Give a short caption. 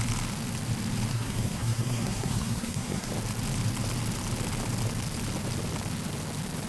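Steady low rumble of wind buffeting a bicycle-mounted camera's microphone while riding along a road.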